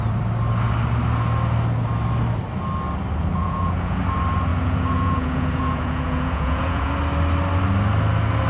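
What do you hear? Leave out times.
Diesel engines of bulldozers and dump trucks working an earthmoving site.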